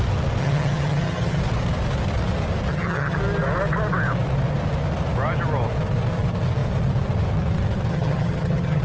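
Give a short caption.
Space shuttle launch rumble during ascent: a loud, steady low roar of the rocket engines.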